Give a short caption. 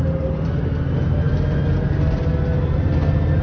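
2005 Scania L94UB bus diesel engine heard from inside the cabin, with a steady rumble and a whine that rises as the bus accelerates.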